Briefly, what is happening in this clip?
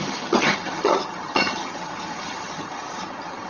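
Farrier's hoof rasp filing a horse's hoof.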